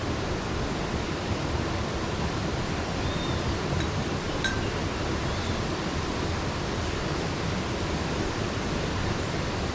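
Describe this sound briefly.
Steady rushing of a nearby river.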